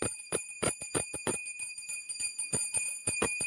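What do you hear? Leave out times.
Small brass puja hand bell (ghanta) rung rapidly and without a break.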